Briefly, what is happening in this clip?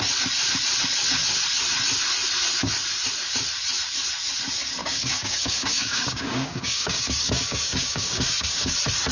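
A sponge rubbing finishing oil into a wooden board with quick back-and-forth strokes, working the oil into the bare beech and the inlaid veneers.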